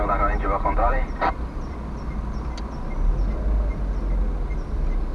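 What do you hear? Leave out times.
Car driving in city traffic, heard from inside the cabin: a steady low engine and road rumble.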